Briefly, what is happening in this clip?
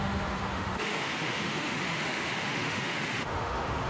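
Steady rushing hiss of river water flowing past.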